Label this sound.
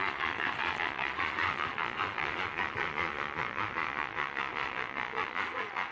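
steam locomotive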